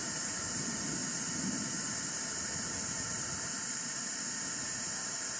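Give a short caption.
Steady, loud high-pitched hiss.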